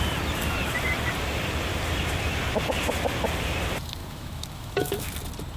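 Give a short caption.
A chicken clucking, a quick run of about five short clucks, over a steady outdoor background with a few faint high chirps.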